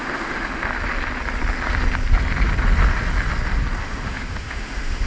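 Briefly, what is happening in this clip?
Mountain bike tyres rolling and crunching over loose, gravelly dirt singletrack, with wind rumbling on the microphone throughout.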